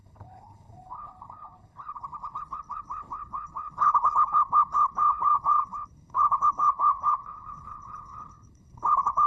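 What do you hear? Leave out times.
Zebra dove (perkutut) singing. It starts with rapid rolling trills.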